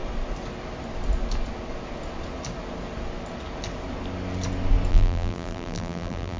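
Irregular clicks of a computer mouse and keyboard, about a dozen scattered over several seconds, with a few low thumps underneath.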